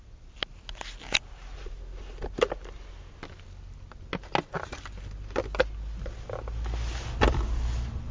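Handling noise from a cardboard gadget box and the plastic device inside it: a string of clicks, taps and rustles, with a few sharper knocks, over a low steady hum.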